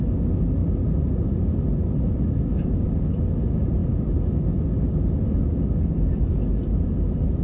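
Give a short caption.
Steady low rumble inside the cabin of an Airbus A320-232 rolling along the runway. Engine and rolling noise blend into one even sound that neither rises nor falls.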